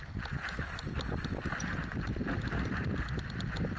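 Mountain bike clattering down a rocky, leaf-strewn singletrack: quick, irregular knocks and rattles as the bike bounces over stones, over a steady noisy rush of the tyres rolling through dry leaves and gravel.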